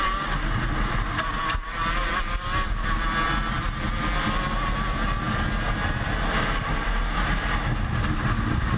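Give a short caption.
KZ-class 125cc two-stroke shifter kart engine at racing speed, its pitch climbing and falling again and again through acceleration, braking and gear changes.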